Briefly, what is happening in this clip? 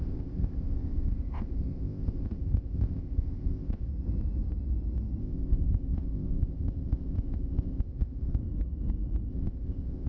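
Cabin noise of a Boeing 737-400 rolling on the ground: a steady low rumble from its CFM56 engines and wheels, with frequent small ticks and bumps.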